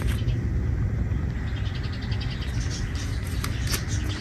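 Plastic zipper freezer bag rustling and crinkling faintly as it is handled and opened, over a steady low rumble.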